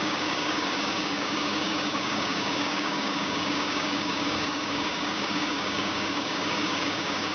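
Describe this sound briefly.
Large band sawmill running steadily, its blade sawing a long board from a log: an even mechanical hum with a constant hiss of cutting, not changing in pitch or level.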